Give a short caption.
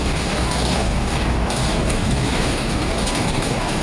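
The interior of a Dennis Dart bus on the move: its Cummins diesel engine and Allison automatic gearbox run beneath a steady blanket of road and body noise.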